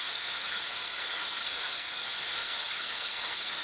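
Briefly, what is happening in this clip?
Steady running noise of a can production line, with a tactile-symbol embossing machine and its can conveyor working. It is mostly a hiss with several steady high tones.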